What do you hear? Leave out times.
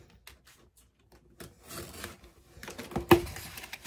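Packaging being handled and opened: irregular rustling and crinkling with scattered light taps and knocks.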